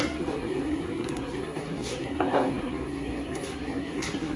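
Steady machine hum of a woodworking shop, with faint scratching and ticking of a small hand tool working at the carved letters of a wooden sign, and one brief louder clatter about two and a half seconds in.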